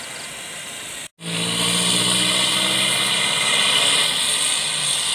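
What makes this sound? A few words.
vehicle engine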